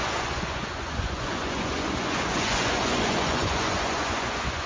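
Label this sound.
ocean waves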